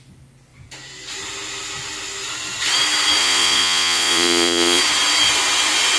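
Cordless drill drilling a pilot hole through a PVC pipe's wall into the round plug fitted in its end. The motor starts low about a second in, then speeds up about two and a half seconds in to a steady whine under load.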